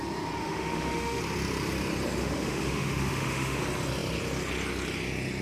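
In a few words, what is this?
go-kart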